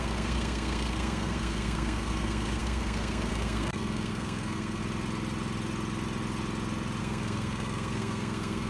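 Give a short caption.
Komatsu WA320 wheel loader's diesel engine running steadily.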